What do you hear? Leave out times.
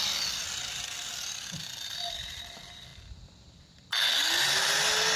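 Corded electric angle grinder running and grinding, its whine dipping as it is pressed into the work.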